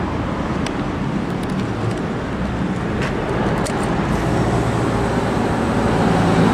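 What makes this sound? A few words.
motorcycle engine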